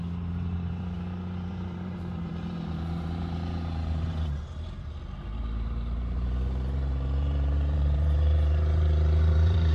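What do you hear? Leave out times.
A motor vehicle's engine running with a steady low hum.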